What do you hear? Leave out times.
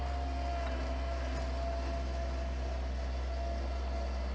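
Stand-on mini track loader's engine running steadily with a steady whine.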